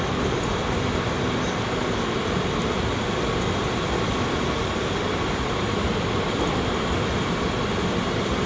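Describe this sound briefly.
Abellio ET 442 (Bombardier Talent 2) electric multiple unit moving slowly through the station hall, with a steady high whine and squeal over the rumble of the train.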